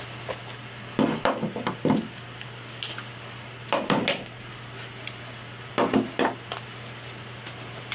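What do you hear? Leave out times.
Handguns being set down one after another on a wooden tabletop.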